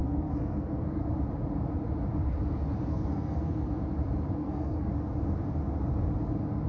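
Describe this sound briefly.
Steady road and engine noise inside a car's cabin while driving: a constant low rumble with a steady hum.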